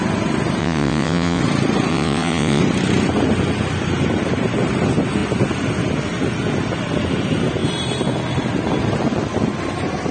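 Wind rushing over the microphone of a moving motorbike, over its engine and the surrounding city traffic, with a faint thin whine near the start.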